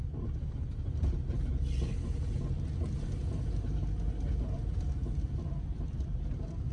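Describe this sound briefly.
A car's engine and road noise heard from inside the cabin while driving slowly: a steady low rumble.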